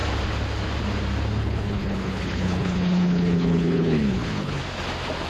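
Outboard motor pushing an aluminium dinghy at speed, with water rushing and splashing along the hull. The motor's note drops about three and a half seconds in.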